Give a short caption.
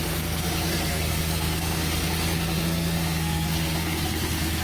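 Lamborghini Murcielago's V12 engine idling steadily, with an even rapid pulsing.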